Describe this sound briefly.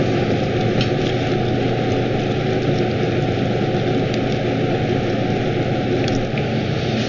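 Steady machine hum, like a kitchen appliance or fan running, with a few faint clinks of a steel bowl settling against ice in an ice-water bath.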